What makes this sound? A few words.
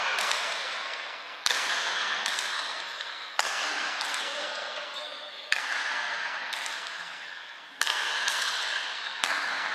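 pelota ball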